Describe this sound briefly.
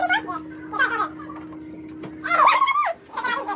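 Indistinct voices in short stretches over a steady low hum.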